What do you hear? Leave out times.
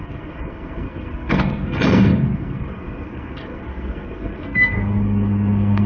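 Microwave oven being loaded and started.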